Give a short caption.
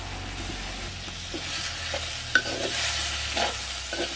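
Sliced onions, tomatoes and green chillies frying in a clay pot, sizzling as they are stirred, with knocks and scrapes of the spoon on the pot.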